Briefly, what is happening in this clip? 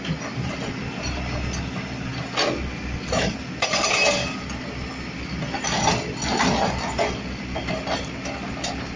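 Hydraulic rock breaker on a Komatsu excavator hammering into quarry rock.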